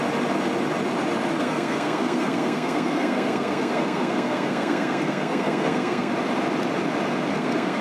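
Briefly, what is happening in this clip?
Steady cabin noise inside a Boeing 737-800 airliner during descent: the even rumble of its CFM56 turbofan engines and the rush of air over the fuselage, with faint steady tones on top.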